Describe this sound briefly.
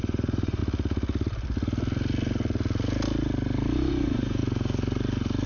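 Enduro motorcycle engine running at low revs as the bike crawls up a rocky trail, the throttle rising and falling.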